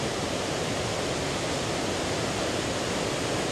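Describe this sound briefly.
Victoria Falls, the Zambezi River falling into its gorge: a loud, steady rush of water.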